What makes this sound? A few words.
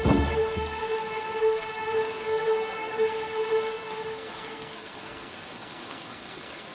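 rain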